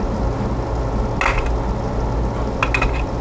Sound effects > Objects / House appliances
OBJFash-Blue Snowball Microphone, MCU Sunglasses, Closed Frame, Pick Up, Set Down, Drop Nicholas Judy TDC
Closed framed sunglasses pick up, set down and drop.